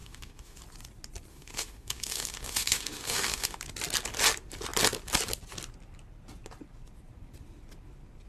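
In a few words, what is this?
pack wrapper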